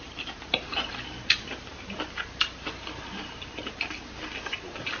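Close-miked chewing of king crab meat: faint, scattered wet mouth clicks and smacks, a few a second.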